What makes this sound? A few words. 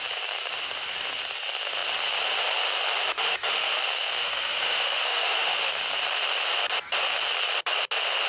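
TV static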